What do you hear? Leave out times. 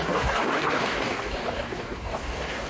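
Small Pacific waves lapping and splashing against the rocks and stones of a rocky shore.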